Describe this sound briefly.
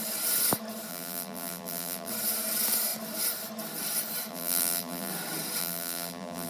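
Wood lathe motor humming steadily while a hand-held turning tool cuts into a spinning glued-up laminated wood blank.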